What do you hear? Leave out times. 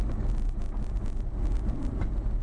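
Vehicle engine and road noise heard from inside the cabin while driving: a loud, steady low rumble.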